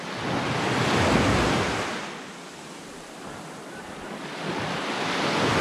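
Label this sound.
ocean waves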